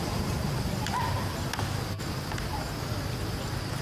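Outdoor background with a steady high insect drone, broken by a few short sharp clicks and brief squeaks about a half, one and a half and three and a half seconds in.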